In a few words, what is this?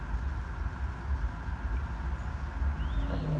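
ambient rumble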